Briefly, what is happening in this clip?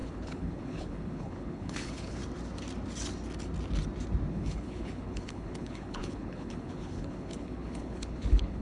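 Small paper cut-outs being folded and creased by hand: scattered paper crinkles and crackles.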